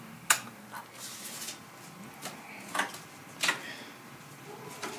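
A few sharp, light clicks and taps with a brief rustle, the sound of small objects and papers being handled at a desk.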